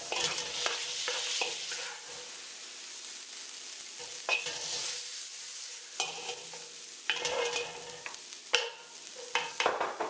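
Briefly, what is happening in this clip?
Thinly sliced beef sizzling in a hot wok with a steady hiss, while a wooden spatula scrapes and pushes it across the pan in a series of short strokes as the meat is cleared out.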